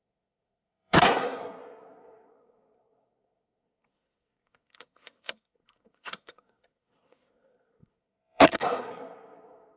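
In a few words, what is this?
rifle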